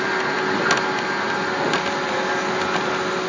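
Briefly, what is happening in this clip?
Inside a 115-series electric train running along the line.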